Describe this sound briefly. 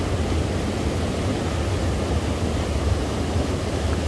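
Small waterfall pouring over rocks into a pool: a steady, unbroken rush of falling water.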